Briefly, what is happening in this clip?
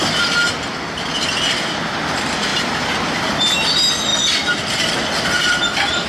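Heavy machinery running continuously, with high-pitched metallic squeals and clanks over the engine noise.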